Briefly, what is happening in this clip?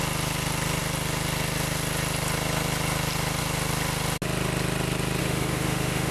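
A small engine running steadily.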